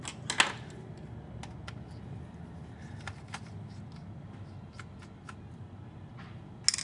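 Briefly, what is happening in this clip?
Small clicks and clinks of a precision Phillips screwdriver and tiny screws as the keyboard screws come out of a Dell D620 laptop.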